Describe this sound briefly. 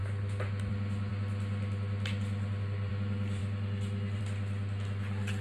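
A steady low hum throughout, with scattered light clicks and taps from a kitten batting the plastic balls in a three-tier ball track toy and moving about.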